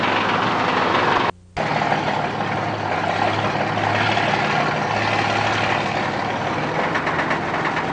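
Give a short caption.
Heavy truck engine running steadily under load as a 1954 pumper fire engine pulls a boat trailer onto the street.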